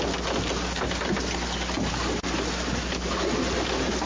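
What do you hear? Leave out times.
Rain pattering on the raft, with many scattered sharp drop hits over a steady hiss.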